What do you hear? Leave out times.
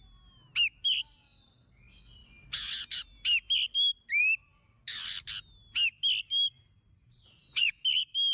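Oriental magpie-robin singing loudly in short, varied phrases of clear whistled notes that swoop up and down, one phrase after another with brief pauses between.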